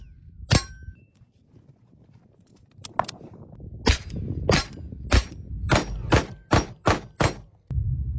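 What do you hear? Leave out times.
9mm pistols firing Black Hills Honey Badger rounds.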